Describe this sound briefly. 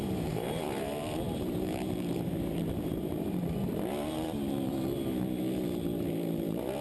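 Motocross bike engine at race pace, heard up close from on the bike, revving up hard and dropping in pitch again and again as the rider shifts gears and comes off the throttle.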